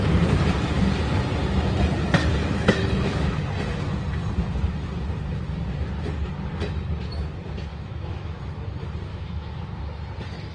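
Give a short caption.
Railway passenger coaches rolling past on the track, a heavy rumble with wheels clicking over the rail joints, fading away as the train moves off down the line.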